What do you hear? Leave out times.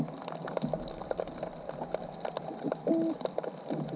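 Underwater sound at a crab trap, heard through a GoPro housing: irregular clicks and crackles.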